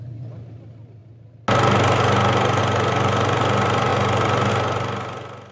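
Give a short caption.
A film projector running.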